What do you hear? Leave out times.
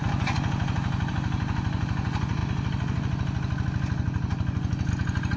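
Quick G1000 two-wheel hand tractor's single-cylinder diesel engine running steadily with a rapid, even firing beat while pulling a plough through paddy mud.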